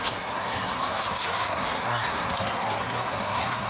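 Handling noise: scattered light clicks and taps as a toy figure is held and moved about close to the microphone, over a faint steady hum.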